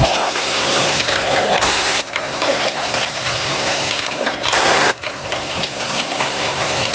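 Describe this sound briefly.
Automatic micro switch assembly machine running.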